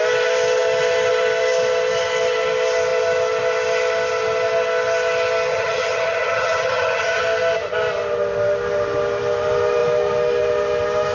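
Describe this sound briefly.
Steam locomotive No. 12, a 1917 Baldwin 4-6-0, working hard under load with quick, even exhaust chuffs.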